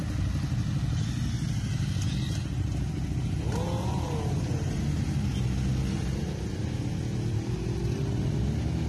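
Several large sport motorcycles rumbling as they pull away in a group. About three and a half seconds in there is a quick throttle blip that rises and falls, and near the end one engine's note climbs as it accelerates off.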